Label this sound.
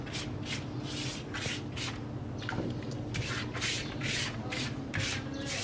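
pastry brush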